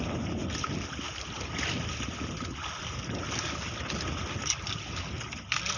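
Wind buffeting the microphone on a small boat at sea, a steady low rumble, with choppy water around the hull.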